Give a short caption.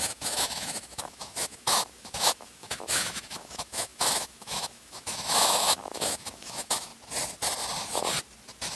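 Staedtler Mars Lumograph Jumbo 8B graphite pencil writing Korean cursive on notebook paper. Quiet, irregular scratching strokes follow one another with brief pauses between letters.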